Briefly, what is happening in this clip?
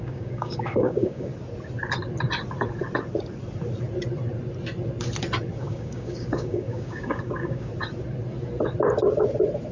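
Steady low electrical hum and room noise from an open microphone line, with scattered faint clicks and a few brief faint sounds.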